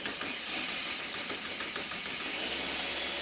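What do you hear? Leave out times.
A few sharp knocks and clicks as a food processor's lid is fitted.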